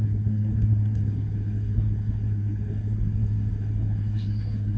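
Car engine running steadily at low revs, a low rumble heard from inside the vehicle.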